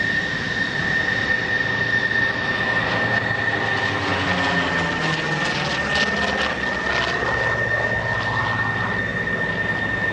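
Vought F4U Corsair's Pratt & Whitney R-2800 radial engine and propeller droning steadily through a display pass, the fighter going by close overhead around the middle, with a sweeping whoosh in its sound as it passes. A thin steady high tone runs underneath.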